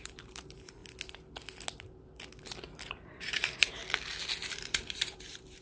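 Plastic snack packaging crinkling and tearing as it is handled: a run of quick crackles, with a denser stretch of rustling about three and a half seconds in.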